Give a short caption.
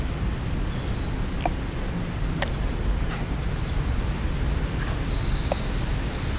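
Steady outdoor forest background noise with faint bird calls, broken by a handful of sharp single crackles from a small wood fire burning in a metal stove.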